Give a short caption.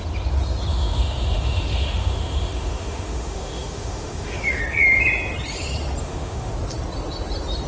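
Wild songbirds singing in the forest.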